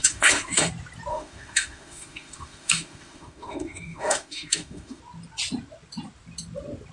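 Close-miked chewing of a mouthful of food eaten by hand: wet mouth smacks and sharp clicks every half-second or so, the loudest about half a second in.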